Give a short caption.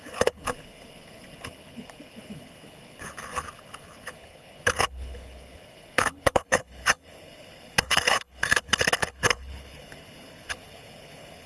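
Ice-tool picks and crampons scraping and clacking on rock during dry tooling, picked up close by a camera on the tool.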